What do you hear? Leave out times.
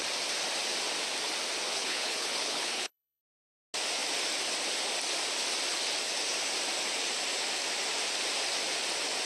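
Steady rush of whitewater from a river's standing wave.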